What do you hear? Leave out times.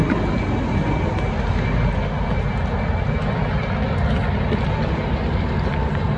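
Steady reverberant background noise of a busy railway station concourse, with wheeled suitcases rolling over the hard floor.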